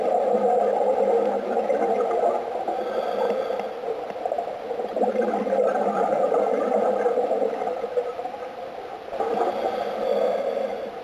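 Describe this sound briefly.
Scuba diver breathing through a regulator underwater.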